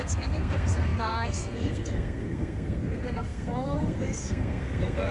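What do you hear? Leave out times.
Airflow rumbling steadily on the camera microphone during a tandem paraglider flight, with voices talking over it.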